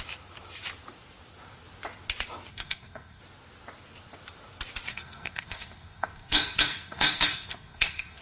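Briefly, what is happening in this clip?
Torque wrench ratcheting in short strokes on connecting rod cap bolts, tightening them to the final 70 ft-lb stage: scattered light clicks.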